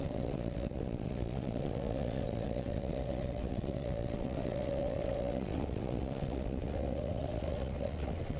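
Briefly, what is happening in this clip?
BMW F 800 GS's parallel-twin engine running as the bike is ridden over a dirt track, with wind and road noise.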